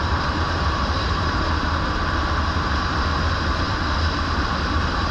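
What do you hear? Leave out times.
Rental go-kart engine running at racing speed, heard on the kart's onboard camera as a steady low rumble mixed with wind noise. A faint engine note drifts down and back up a little as the kart takes the corners.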